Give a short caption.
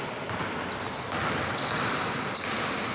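Basketball being played on an indoor hardwood court: many short, high sneaker squeaks as players run and cut, over the ball bouncing and the general shuffle of play.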